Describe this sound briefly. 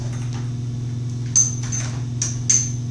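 Heavy metal chain and cuffs clinking and rattling in irregular clusters as they are handled and locked to a metal folding chair, each clink ringing briefly. A steady low hum runs underneath.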